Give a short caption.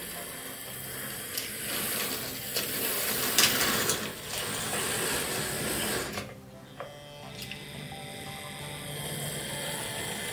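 Hornby 00-gauge model train running along the track: a small electric motor whirring with the wheels clicking on the rails. It grows louder as the train passes close.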